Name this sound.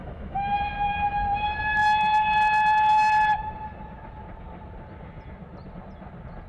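steam whistle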